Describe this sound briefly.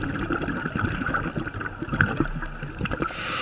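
Scuba diver breathing through a regulator underwater.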